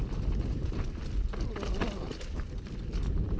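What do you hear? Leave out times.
Wind buffeting the microphone over the rumble of a mountain bike's tyres on a dirt trail at speed, with frequent knocks and rattles from the bike over bumps.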